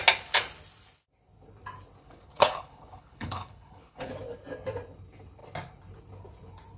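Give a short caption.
Moong dal and oats chilla frying in desi ghee on a hot flat pan, sizzling, with scrapes and clinks of tongs and spatula as it is turned.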